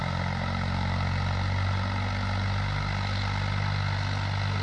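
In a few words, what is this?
tractor engine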